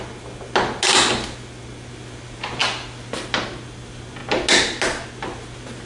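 Screws being tightened by hand with a T30 Torx driver into a rear spoiler: a string of short clicks and scrapes about every second or two, over a steady low hum.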